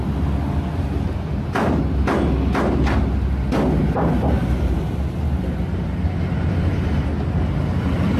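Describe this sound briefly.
Six sharp knocks in two quick groups of three, over a steady low workshop rumble, from hand-tool work on a dismantled engine.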